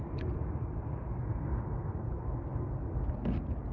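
Steady low outdoor rumble, with a few light clicks and taps from a plastic motor-oil jug being handled over a funnel near the start and end.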